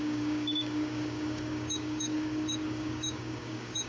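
Futaba 14SG radio transmitter beeping as its menu is scrolled: one short beep, then five more short beeps at uneven intervals over the next two seconds or so, over a faint steady hum.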